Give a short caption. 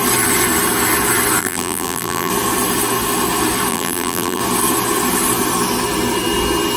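Podiatry nail drill with dust-extraction vacuum running steadily, its burr grinding down a thick, layered toenail.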